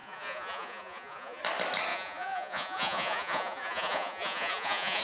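Electrical arcing from shorting overhead power cables on a utility pole: a loud, dense crackling and sizzling that flares suddenly about two seconds in and keeps going, easing near the end.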